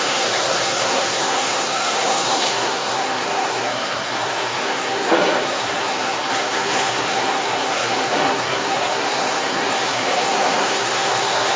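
Steady whir and hum of a Wood-Mizer LT50 bandsaw mill and the shop's dust collection blower running, with two brief knocks, one near the middle and another about three seconds later.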